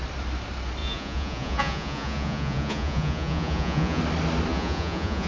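Bus engine running close by among road traffic, its pitch rising a little from about two seconds in as it revs. Two brief sharp clicks occur about two and three seconds in.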